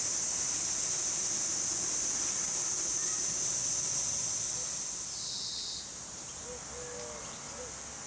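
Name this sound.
insects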